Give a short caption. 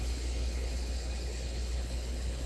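Hercules forced-rotation dual-action polisher running steadily, its motor giving a constant hum and whine as the spinning foam pad buffs a boat hull.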